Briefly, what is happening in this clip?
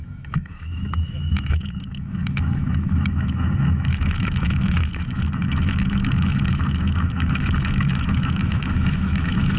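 Unpowered soapbox car rolling down an asphalt road, heard from a camera mounted on the car: a steady rumble from the wheels and a rush of air.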